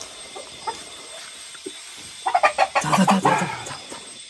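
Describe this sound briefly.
A chicken clucking.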